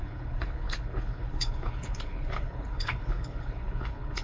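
Metal chopsticks clicking against stainless-steel bowls and a food tray, several sharp separate ticks, over a steady low hum.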